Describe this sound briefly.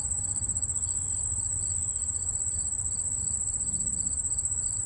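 Insects trilling outdoors: one continuous, even, high-pitched trill.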